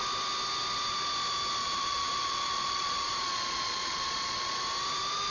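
FPV quadcopter's brushless motors and propellers whining loudly at high throttle, heard from the onboard camera over a rushing noise. The pitch holds nearly steady with small dips and rises.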